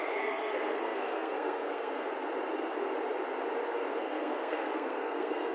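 Hyundai 215 crawler excavator's diesel engine running steadily under load as it digs and lifts a full bucket of earth.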